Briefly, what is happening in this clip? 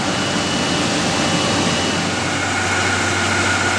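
Large machine tools running in a factory hall.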